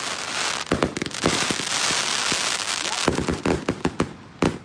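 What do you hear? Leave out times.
Consumer aerial fireworks firing in quick succession.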